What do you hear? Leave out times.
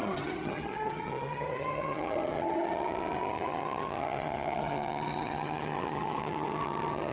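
Subway train's electric traction motors whining as it pulls away and gains speed, heard from inside the car: several tones rise steadily in pitch together over the rumble of the running train.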